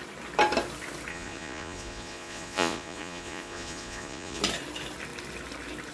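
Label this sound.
water tap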